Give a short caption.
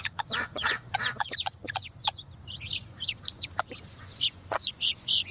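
Silkie chickens, young and adult, calling while they feed.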